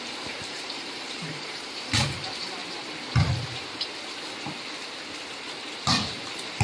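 A wet volleyball struck four times by players' hands during a rally, sharp slaps a second or more apart, over the steady hiss of heavy rain falling on a concrete court.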